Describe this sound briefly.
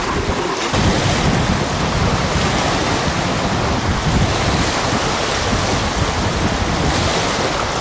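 Strong gusting wind buffeting the camera microphone in a steady low rumble, over choppy, wind-driven lake waves washing onto a sandy shore.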